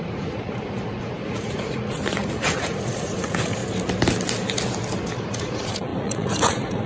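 Padded paper mailer crinkling and tearing as it is opened, with scattered crackles and one sharp click about two-thirds of the way through, over a steady low hum.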